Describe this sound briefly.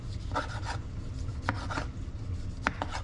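Chef's knife slicing lemons on a wooden cutting board: a string of short, unevenly spaced knocks as the blade cuts through and hits the board.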